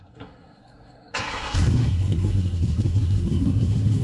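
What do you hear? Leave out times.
Ford Mustang Mach 1's 4.6-litre V8, running on E85, cold-started through 3-inch Magnaflow mufflers.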